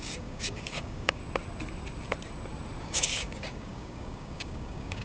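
Handling noise from a webcam being moved: a scattered run of light clicks and taps, with a short rustle about two and a half seconds in.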